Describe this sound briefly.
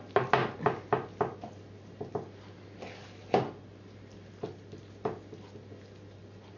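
Irregular clicks and light knocks of hands working fish stuffing: fingers scooping mince out of a ceramic bowl and pressing it into a pike skin on a wooden cutting board, with a few quick runs of clicks.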